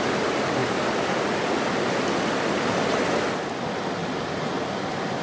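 Creek water rushing over rocks, a steady noise that becomes slightly quieter and duller about three and a half seconds in, with a couple of faint ticks near the end.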